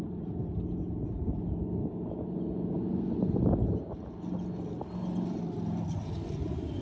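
Sand car engine driving across the dunes toward the listener. Its revs rise and drop several times as the throttle comes on and off, and the sound grows louder as it approaches.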